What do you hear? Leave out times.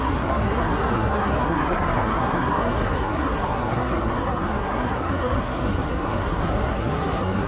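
Continuous hiss and rumble of distant motorway traffic, tyres and engines blended into a steady wash, easing slightly in level over the stretch.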